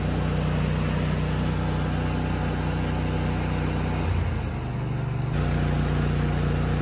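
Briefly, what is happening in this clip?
Engine-driven welding machine running steadily, its hum shifting in pitch abruptly several times.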